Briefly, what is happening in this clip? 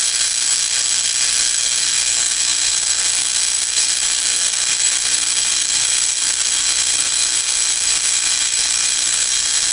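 Steady electrical hum and buzz with many evenly spaced overtones, starting abruptly and holding unchanged throughout.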